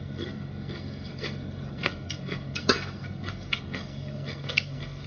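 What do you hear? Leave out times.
Fingers mixing rice and curry on a stainless steel plate, with about a dozen irregular sharp clicks and taps against the metal.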